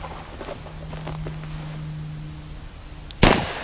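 A single shot from a Smith & Wesson Model 637 snub-nosed .38 Special revolver firing Corbon .38 Special +P 110-grain hollow points, about three and a half seconds in, with a short echo trailing off after the bang.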